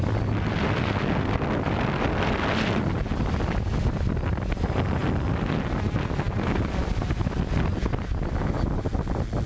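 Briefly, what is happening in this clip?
A quadcopter drone's motors and propellers running in flight, heard from the camera on the drone, with wind buffeting the microphone.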